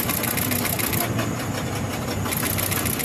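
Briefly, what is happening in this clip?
Boat's outboard motor running steadily at cruising speed.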